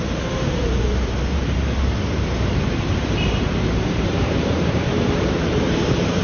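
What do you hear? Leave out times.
City road traffic: cars and minibuses running and driving past at an intersection, a steady low rumble.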